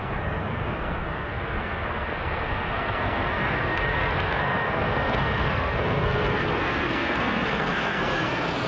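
Airbus A330-243's two Rolls-Royce Trent 700 turbofans at takeoff thrust as the climbing jet passes overhead: a loud, dense engine noise with a thin high whine that bends slightly lower late on. It grows louder toward the middle and starts to fade near the end.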